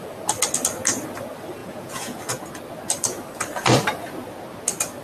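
Computer mouse and keyboard clicks: a scattering of short, sharp clicks at uneven intervals, with one louder click about four seconds in.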